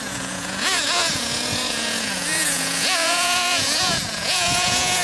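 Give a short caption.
Small nitro (glow-fuel) engines of two RC buggies running and revving, their pitch climbing and falling as the throttles open and close, with wind noise on the microphone surging in gusts.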